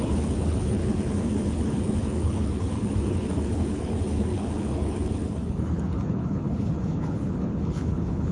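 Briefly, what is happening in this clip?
Steady cabin noise of a jet airliner in flight: a loud low rumble of engines and airflow.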